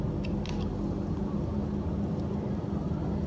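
Steady low droning hum and rumble, with a couple of faint ticks about half a second in.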